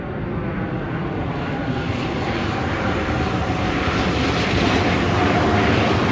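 Low-flying business jet passing overhead: the engine noise swells steadily to a loud roar, with a faint whine that slowly falls in pitch.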